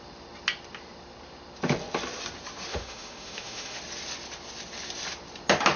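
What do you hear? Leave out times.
Stainless-steel brewing fittings and valves clinking against each other while their packing paper and plastic wrap rustle, as they are dug out of a box.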